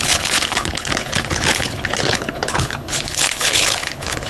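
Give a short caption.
Paper and plastic food packaging crinkling and tearing, with containers scraping and clicking as they are handled.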